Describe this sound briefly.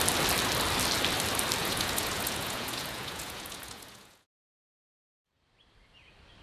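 Heavy rain falling steadily onto a waterlogged yard, a dense hiss with fine drop patter.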